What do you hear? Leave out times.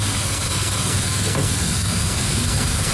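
Pad thai noodles sizzling in oil on a large flat round pan, with metal spatulas clicking and scraping against the pan as they stir and toss.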